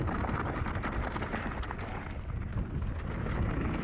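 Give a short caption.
Cube Stereo Hybrid 160 e-mountain bike ridden along a dirt trail: a continuous rumble of tyre noise and wind buffeting the microphone, swelling and easing with speed.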